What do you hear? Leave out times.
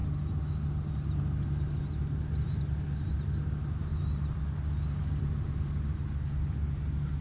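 Tractor engine running steadily as a low, even drone, with an insect's continuous high trill and faint scattered chirps over it.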